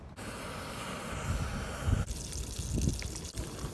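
Cooking on a two-burner camp stove: asparagus sizzling in a frying pan beside a pot of water on the heat. The sound comes in suddenly and changes character about two seconds in. Low thumps of wind on the microphone come now and then.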